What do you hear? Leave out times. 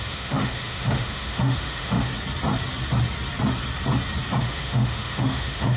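NSW 36 class steam locomotive 3642 working hard as it gets under way.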